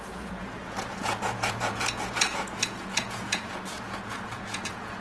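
Small kitchen knife sawing through a crisp, pan-toasted corn tortilla wrap: a run of crackling crunches that starts about half a second in and thins out near the end.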